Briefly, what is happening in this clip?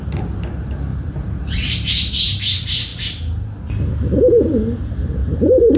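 Domestic pigeon cooing.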